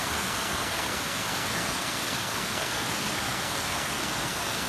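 Steady rush of flowing water from a spring-fed cascade.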